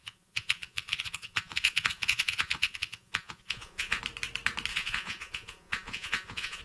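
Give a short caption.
Continuous touch-typing on a Geonworks Frog Mini mechanical keyboard with Geon Clear switches and GMK Hennessey keycaps: a dense, fast run of key clacks, broken by several brief pauses.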